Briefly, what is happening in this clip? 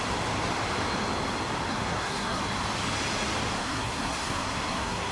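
Freight train cars rolling steadily across a steel girder bridge: an even rush of wheel noise, with a faint high whine above it.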